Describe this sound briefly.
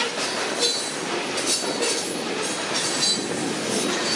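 Covered hopper cars of a freight train rolling past: a steady wheel-on-rail rumble with frequent clacks as wheels pass over rail joints, and a thin high squeal from the wheels.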